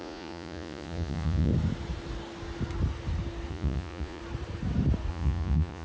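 Wind buffeting the phone's microphone in irregular low rumbling gusts, over a steady low hum.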